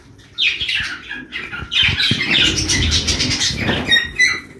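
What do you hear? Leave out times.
A flock of budgerigars chattering and chirping, in bouts with runs of fast repeated chirps and short pauses between them.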